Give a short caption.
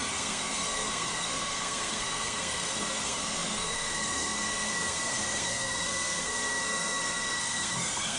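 Haas 5-axis CNC mill cutting windows into a chromed spindle: a steady high spindle whine over the hiss of flood coolant spraying.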